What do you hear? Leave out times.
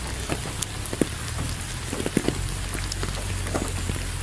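Steady rain falling.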